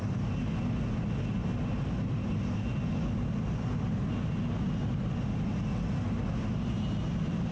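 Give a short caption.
Shinkansen bullet train running at speed, heard from inside the passenger cabin.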